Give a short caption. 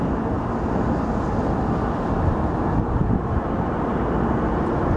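The four General Electric TF39 turbofans of a Lockheed C-5 Galaxy at takeoff power during the takeoff roll: a steady, deep rumble.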